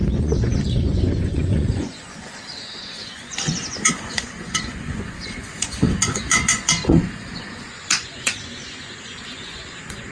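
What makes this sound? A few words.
fire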